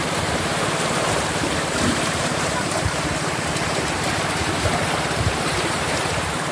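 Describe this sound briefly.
Small waves lapping and washing over a rocky, pebbly shoreline.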